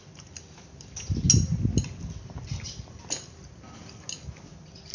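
Scattered clinks and taps of a metal spoon and chopsticks against ceramic plates and bowls, with a few louder dull knocks about a second in.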